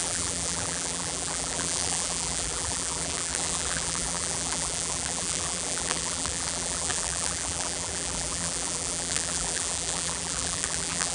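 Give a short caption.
Meat sizzling over hot charcoal.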